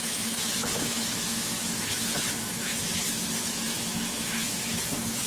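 Onions, spices and freshly added chopped tomato sizzling steadily in oil in a stainless steel frying pan, stirred with a wooden spatula.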